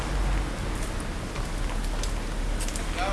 night walk around the block, Belgian Quarter / Belgisches Viertel: restaurants closing, people in the street and gathering at Brüsseler Platz, a strange hum, sound of the freight trains passing nearby can be heard everywhere in this part of the city.
(Sony PCM D50, DPA4060)